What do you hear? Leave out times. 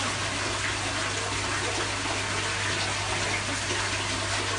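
Water running steadily into a fish tank as it is topped up with fresh cold water, with a low steady hum underneath.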